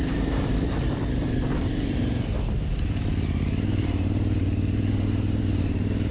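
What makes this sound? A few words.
motorcycle engine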